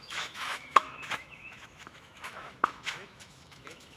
Zürich, Mythenquai, Schweiz - Tennisplatz, Sand
Spiel, Linienflugzeug, Strassenbahn, Zug.